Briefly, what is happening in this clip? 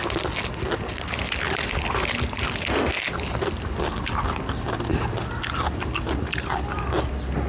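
A person biting and chewing crunchy raw vegetables, in irregular clusters of crisp crunches.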